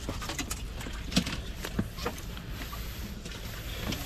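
Steady low rumble of a fishing boat at sea, with scattered light knocks and clicks, one a little louder about one and a half seconds in.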